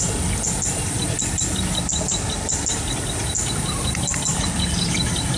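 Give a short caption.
Small birds calling in a rice paddy.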